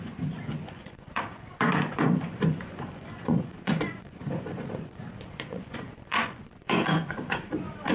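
Screwdriver turning out screws from the steel plate of an electric hand planer that is switched off: scattered clicks and taps of metal on metal, with a few sharper knocks about 2, 4 and 7 seconds in.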